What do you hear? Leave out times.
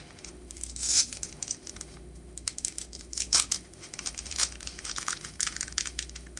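Foil wrapper of a Pokémon trading card booster pack crinkling and tearing as it is handled and opened, in irregular clusters of sharp crackles.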